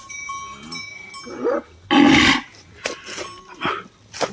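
A bull calling: one loud, rough call about two seconds in, followed by a few shorter, fainter sounds.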